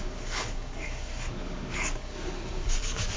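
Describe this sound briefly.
A cloth rubbing automotive cut-and-polish compound back and forth over a perspex radio dial panel.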